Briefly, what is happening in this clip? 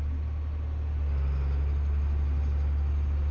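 John Deere 7800 tractor's six-cylinder diesel engine running steadily under load, a low, even drone heard from inside the cab.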